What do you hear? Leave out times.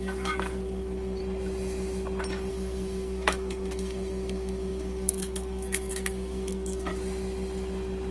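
Steady engine drone with a low hum and two steady tones, from the pump-service rig truck's engine idling.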